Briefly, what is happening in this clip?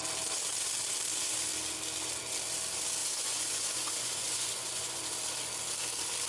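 Hart corded upright vacuum running on carpet, its motor giving a steady whine while its brush roll picks up small hard debris that crackles and rattles through the head.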